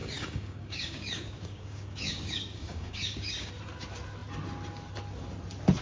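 Small birds chirping in short, falling chirps that come in little groups, over a steady low hum. A single dull thump about five and a half seconds in.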